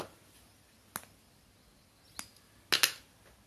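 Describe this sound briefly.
Cadbury Dairy Milk milk-chocolate bar being snapped apart square by square.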